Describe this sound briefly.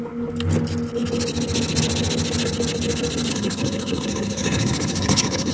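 Hand sanding of a metal compass-protractor arm with a small sanding pad.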